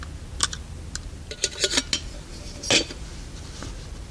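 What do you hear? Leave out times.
Scattered small clicks and light knocks of a portable camping gas stove and a butane canister being handled and fitted together.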